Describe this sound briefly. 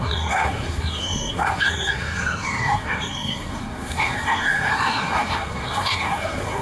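Dogs yipping and whimpering.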